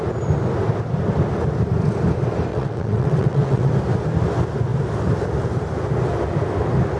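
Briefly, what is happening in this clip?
Street traffic: motorcycles and cars passing on a busy road, a loud steady low rumble.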